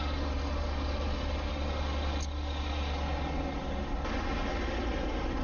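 Vehicle engine idling with a steady low rumble, and a short hiss about two and a half seconds in.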